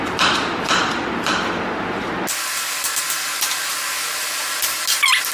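Kitchen knife chopping strawberries on a plastic cutting board, about two cuts a second. From about halfway the sound turns to a steady hiss with a few clicks, and a louder run of irregular clinks and rattles comes near the end as the pieces go into a glass jug of jelly liquid.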